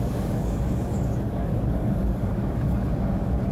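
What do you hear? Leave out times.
Car engine and tyre noise heard from inside the moving car's cabin: a steady low rumble.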